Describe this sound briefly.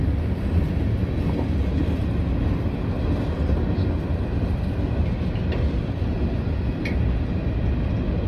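Mixed freight cars of a manifest train rolling past: a steady heavy rumble and clatter of steel wheels on rail, with scattered sharp clicks.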